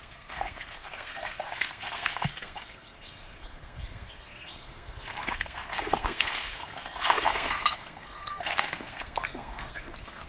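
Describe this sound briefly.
Splashing in a shallow rocky stream as someone wades barefoot and reaches into the water, irregular splashes over the running trickle of the stream.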